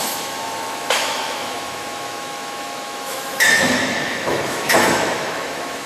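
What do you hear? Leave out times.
Ficep Excalibur CNC band-saw line for steel beams running with a steady machine hum, punctuated by metal clanks as the steel profile is clamped and moved on its roller conveyors.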